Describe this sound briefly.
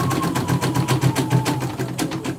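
CNY portable embroidery machine stitching at speed, the needle working in a rapid, even rhythm over a steady hum.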